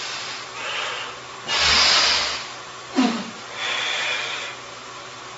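A man's heavy breathing from the effort of flexing: several hard, noisy breaths, the loudest about one and a half seconds in, and a short grunt that drops in pitch about halfway through.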